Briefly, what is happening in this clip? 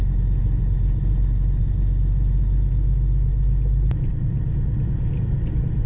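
Peterbilt 379 truck's 550 bhp diesel engine running as the truck drives along, a steady low rumble.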